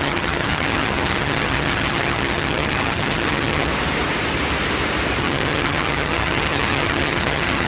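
Heavy rain pouring, a steady dense hiss with no let-up.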